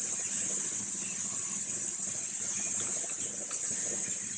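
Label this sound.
insects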